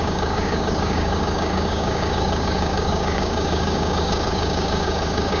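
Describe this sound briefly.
Steady low engine hum, as of a vehicle idling.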